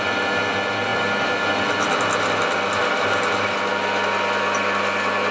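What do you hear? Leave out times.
Milling machine spindle running at a slow 180 rpm while a three-flute HSS countersink cuts a countersink into a hole in metal, fed by hand: a steady motor and gear hum.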